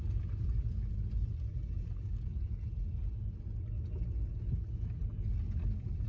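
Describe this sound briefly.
Car driving slowly, a steady low rumble of engine and road noise.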